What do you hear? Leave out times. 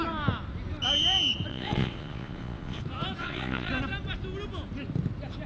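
Footballs being kicked on a grass pitch: sharp thuds.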